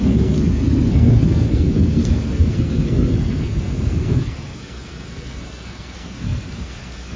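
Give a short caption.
Steady rain with thunder.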